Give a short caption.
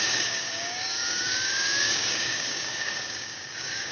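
Motorcycle riding at road speed: wind rushing over the bike-mounted camera with the engine running beneath it and a steady high whine.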